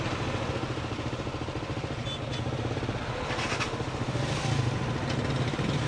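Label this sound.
engine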